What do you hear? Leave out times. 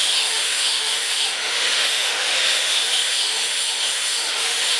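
Electric angle grinder grinding a flat steel bar.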